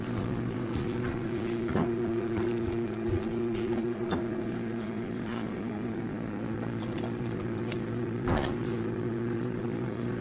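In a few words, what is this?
kitchen appliance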